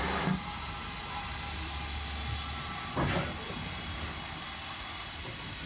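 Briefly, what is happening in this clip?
Steam hissing steadily on the footplate of the steam locomotive Bradley Manor.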